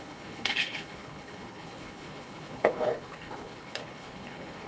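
Wooden spatula scraping and scooping fried dry fruits (almonds, cashews, raisins) across a non-stick frying pan: a rustling scrape about a second in, a sharp knock with a brief rattle near the middle, and a lighter click later.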